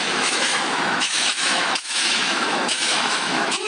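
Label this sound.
wooden staff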